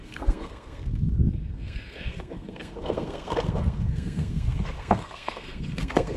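Clothing rubbing and rustling against an action camera's microphone, a dense low rumble with scattered clicks and knocks from about half a second in.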